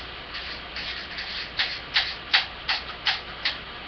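A series of light, sharp clicks or taps. They are faint and uneven at first, then about halfway through come six louder ones in a regular run, about three a second.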